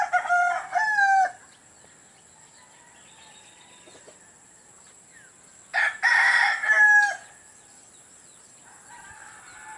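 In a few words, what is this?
rooster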